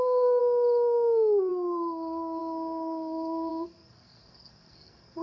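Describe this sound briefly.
Adult male wolf howling.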